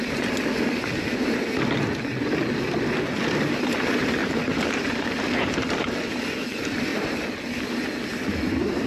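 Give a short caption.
Continuous rushing noise of a mountain bike being ridden fast downhill: tyres rolling over gravel and wooden boardwalk, mixed with wind on the microphone.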